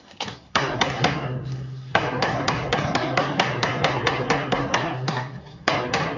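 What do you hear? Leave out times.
Round-faced hammer pounding cow back sinew on a small metal anvil.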